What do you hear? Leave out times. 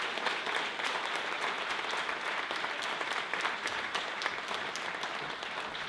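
Audience applauding, many hands clapping at once.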